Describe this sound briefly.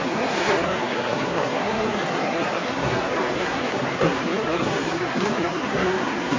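Box fan and air conditioner running: a steady rushing noise with a low hum underneath. A couple of faint clicks sound within it.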